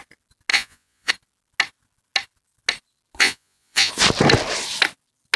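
Small multi-tool hatchet chopping at a wooden stick in light, quick strokes, about two sharp chops a second. About three and a half seconds in comes a louder, longer burst of noise before the chopping goes on.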